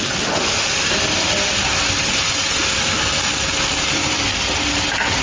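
Eel stir-frying in a hot pan, sizzling steadily as it is stirred.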